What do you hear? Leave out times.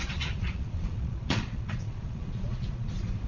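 Foil butter wrapper crinkling as it is peeled off the butter and lifted away.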